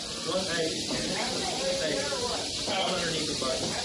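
Rattlesnakes rattling: a steady, dry, hissing buzz, with a crowd's voices murmuring underneath.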